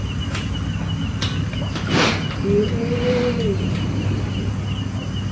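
Night background: a steady high insect trill over a low hum. A short burst of noise comes about one and a half seconds in, and a brief tone that rises and falls follows about a second later.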